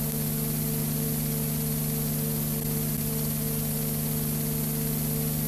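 Steady low electrical hum with a constant hiss and no other sound: the noise floor of a transfer of silent Super 8 film.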